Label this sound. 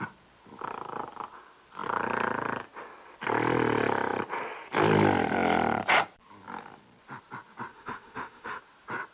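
animal roar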